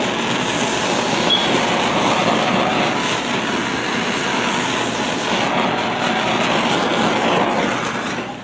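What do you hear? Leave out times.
Handheld gas torch.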